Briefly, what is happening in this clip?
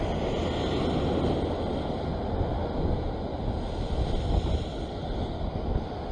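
Ocean surf breaking and washing over a rock shelf, a continuous rush of white water that swells louder now and then, with wind buffeting the microphone.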